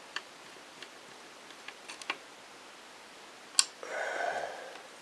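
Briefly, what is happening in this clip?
Small screwdriver turning a screw into a laptop motherboard: light, irregular ticking clicks.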